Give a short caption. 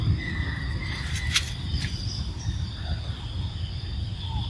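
Insects chirring steadily in the forest, a high even drone over a low rumble.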